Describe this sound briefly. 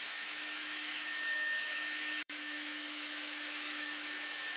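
Handheld electric disinfectant fogger running steadily: a motor hum and whine over the hiss of the spray.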